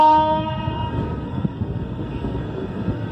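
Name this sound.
train horn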